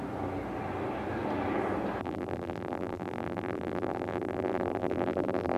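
Steady low background hum with a faint hiss, with no distinct events.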